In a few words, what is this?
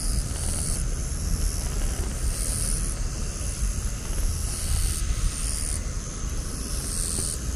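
insects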